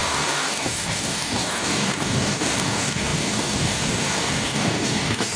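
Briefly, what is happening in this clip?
Yamato flatlock industrial sewing machine running while hemming a T-shirt.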